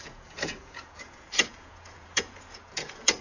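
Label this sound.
tools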